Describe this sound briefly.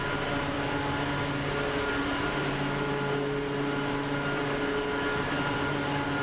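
Industrial screw air compressors running.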